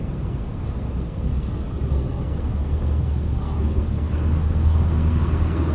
Portage Park, Chicago, IL, USA - Early morning soundscape in Jefferson Park, Chicago
Early morning soundscape in the Jefferson Park neighborhood, Chicago, Illinois, USA, recorded on World Listening Day 2012.
2 x Audio Technica AT3031, Sound Devices 302, Tascam DR-40.
July 2012